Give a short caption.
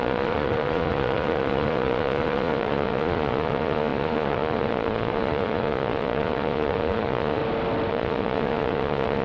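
Brushless electric motor and propeller of a small EPP FPV plane (Turnigy 2822 motor, 7060 slow-fly prop) whining steadily in flight, under heavy wind rush on the onboard microphone.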